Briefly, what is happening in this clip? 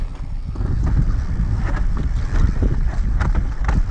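Wind buffeting an action camera's microphone while moving fast down a rocky trail, a loud low rumble with many short knocks and rattles from the rough ground.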